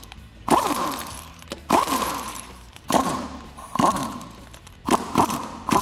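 Impact wrench with a 19 mm deep socket spinning lug nuts off a wheel in a string of short bursts, about one a second. Each burst starts sharply and its whine falls in pitch as the tool winds down.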